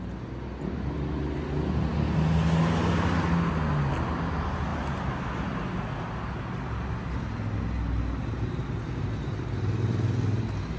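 Cars passing on the road: tyre and engine noise swells about two and a half seconds in, the engine note dropping as the car goes by, and another engine hum rises and fades around nine and a half seconds in.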